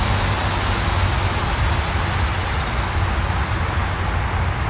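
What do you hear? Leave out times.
Steady outdoor background noise, a low rumble under a broad hiss.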